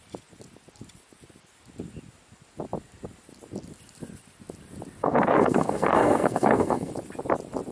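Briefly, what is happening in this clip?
Irregular crunching and rustling on dry ground, many short uneven knocks, over a faint steady high hiss.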